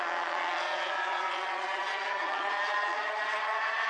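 Several small four-cylinder race cars running hard in a pack, their engines overlapping, each pitch climbing slowly as the cars accelerate.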